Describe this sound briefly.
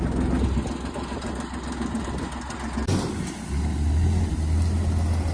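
Kawasaki Mule utility vehicle's engine running as it drives off at low speed.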